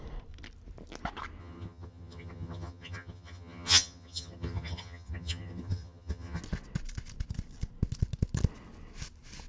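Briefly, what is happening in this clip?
Close-miked crunching and chewing of a hard candy lollipop: scattered crackles and clicks from the mouth.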